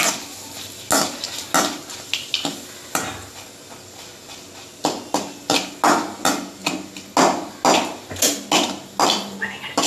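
Slotted metal spatula knocking and scraping against a metal kadai while stirring dried red chillies and curry leaves frying in oil for a tempering. There are a few sparse knocks at first, then a steady run of about two knocks a second from about halfway through.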